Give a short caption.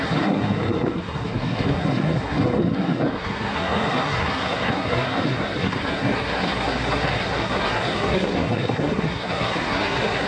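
Scania R420 truck's inline-six diesel engine idling steadily.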